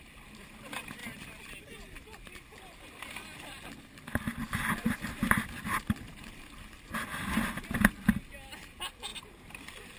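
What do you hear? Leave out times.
Indistinct voices of the rowers in short bursts over the splashing of water and oar strokes on choppy water.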